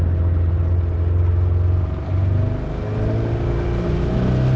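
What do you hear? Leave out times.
Small outboard motor pushing a boat along at speed.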